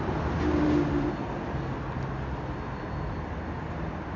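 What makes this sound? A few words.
steam whistle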